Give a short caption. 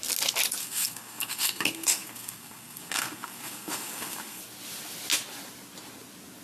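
Liquid heating in a glass vessel, crackling and popping irregularly as bubbles form and rise, with a few louder pops over a faint low hum.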